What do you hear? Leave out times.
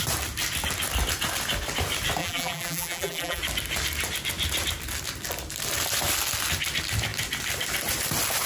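A Boston terrier scuffling with a plush electric flopping-fish toy on a floor mat: rustling and scraping as the dog paws, mouths and drags the toy, rising in several louder bursts, with scattered light knocks.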